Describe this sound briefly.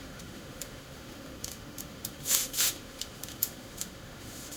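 Paper wrapper of a sterile cotton swab being torn and peeled open: a few short crinkling rips.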